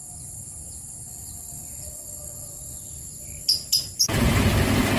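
Insects trilling in a steady high pitch, with three short, loud bird chirps at about four seconds. A loud steady rushing noise with a low hum then cuts in abruptly.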